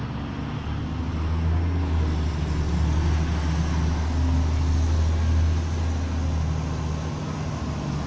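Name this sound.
garbage truck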